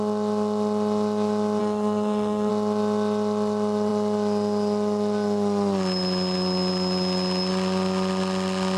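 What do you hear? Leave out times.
RC model airplane's motor and propeller running close to the microphone, a steady high-pitched drone.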